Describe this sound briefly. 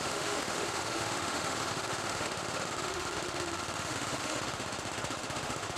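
Craftsman riding lawnmower's 12 HP engine running steadily under way.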